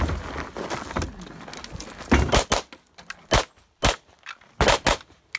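Handgun shots in rapid practical-pistol fire: about eight sharp reports starting about one and a half seconds in. Three come in fast succession, then singles, then a quick pair, with one more near the end.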